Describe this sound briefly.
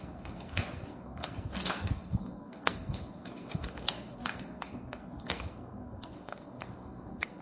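Sheets of A4 copy paper being handled by hand, most likely leafed through and counted sheet by sheet.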